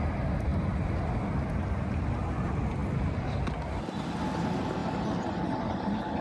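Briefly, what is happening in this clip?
Steady outdoor city ambience: an even hiss over a low rumble of road traffic.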